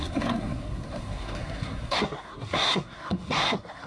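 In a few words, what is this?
oil pump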